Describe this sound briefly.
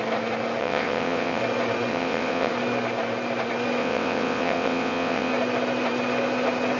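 Countertop blender running at full speed, grinding fried spice ingredients (candlenut, turmeric, ginger, galangal, shallot, garlic) into a paste: a steady, loud motor whir whose pitch creeps slightly upward.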